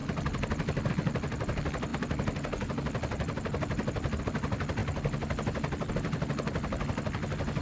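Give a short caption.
Steady mechanical running sound with a low hum and rapid pulsing that holds constant.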